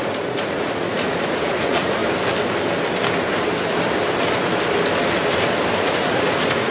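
OO gauge model train, a blue diesel locomotive hauling a long rake of hopper wagons, running on the track: a steady running noise from the wheels and motor, broken by light clicks every half second or so.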